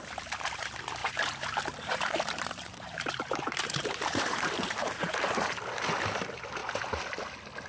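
A dog splashing and wading through shallow water and reeds, then swimming out into the pond, the splashing dying away near the end.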